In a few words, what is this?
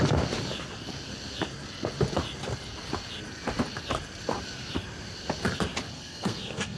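footsteps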